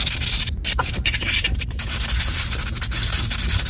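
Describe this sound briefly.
Sandpaper rubbing by hand on a resin 3D print.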